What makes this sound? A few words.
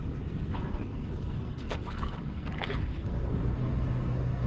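boat motor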